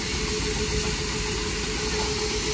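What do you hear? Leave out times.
A railway locomotive standing or moving slowly, giving a steady low rumble and hiss with a constant mid-pitched hum.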